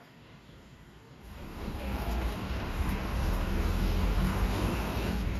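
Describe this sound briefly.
Bus engine and road noise.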